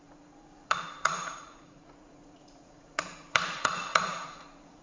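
A screwdriver strikes the metal side plate and housing of a diesel fuel injection pump, making sharp metallic clinks with a short ring. Two come about a second in, then four in quick succession a couple of seconds later, and one more near the end.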